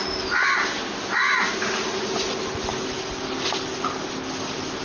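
A crow cawing three times in quick succession, harsh short calls less than a second apart.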